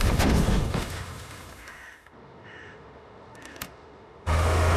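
A loud crash with sharp impacts dies away over about two seconds into a hush. In the hush, faint bird calls and a single click are heard. Near the end a loud low drone cuts back in suddenly.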